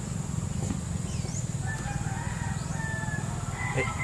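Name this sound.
rooster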